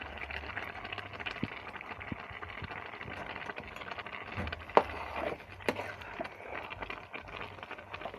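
Pot of okro soup simmering on the stove with a steady bubbling hiss, with a few sharp knocks a little past halfway as dried fish goes in and the pot is stirred.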